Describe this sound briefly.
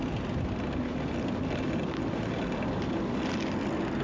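Steady rolling noise of a mountain bike being ridden, tyres running on the path, with a few faint clicks.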